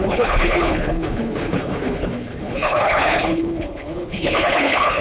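Goats bleating, three quavering calls each under a second long, over people's voices.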